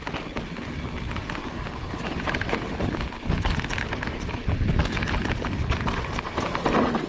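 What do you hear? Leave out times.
Marin Alpine Trail XR full-suspension mountain bike riding down a rough dirt trail: steady tyre and wind noise, with frequent knocks and rattles from the bike over bumps.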